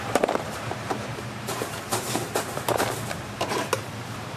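Glazed fried chicken being packed into paperboard takeaway boxes: scattered short clicks, taps and rustles at irregular intervals, the sharpest one near the end, over a steady low hum.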